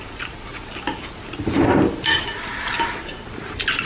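Chopsticks and spoons tapping and clinking against ceramic noodle bowls, with a short louder slurp of noodles about two seconds in.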